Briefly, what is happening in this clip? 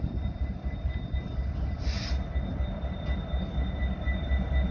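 Diesel freight locomotives rolling slowly past with a heavy low rumble and a thin, high wheel squeal.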